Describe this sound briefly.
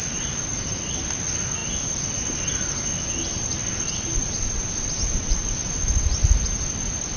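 Steady high-pitched drone of crickets and cicadas, with scattered faint bird chirps.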